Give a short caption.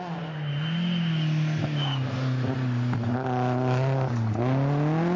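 Rally cars driving flat out past the spectators one after another. Their engines rev up and fall back again and again as they change gear and brake for corners.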